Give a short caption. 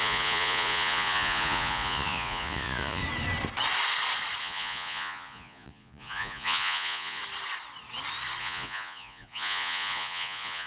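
Electric drill drilling out the retaining roll pin of a motorcycle ignition lock cylinder. It makes two long runs, each winding down in pitch as the trigger is let go.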